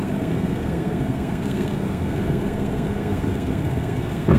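Steady low hum inside the cabin of a parked Bombardier Q400 airliner. One short, sharp thump comes about four and a half seconds in.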